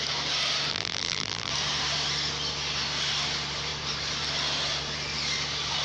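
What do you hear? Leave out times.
Soybean extruder running.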